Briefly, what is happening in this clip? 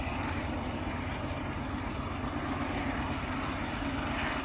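Distant EMD SD70ACe diesel-electric locomotive, with its 16-cylinder two-stroke 710 engine, leading an intermodal train, heard as a steady engine drone and rumble as it approaches.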